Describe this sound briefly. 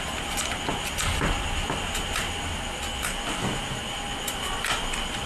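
Light, scattered clicks and taps of the yellow plastic motor housing of a disassembled Stanley STGS8100 angle grinder being handled, about eight in all, over a low steady background.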